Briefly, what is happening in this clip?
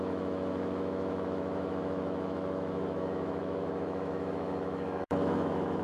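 Paramotor engine and propeller running steadily in flight.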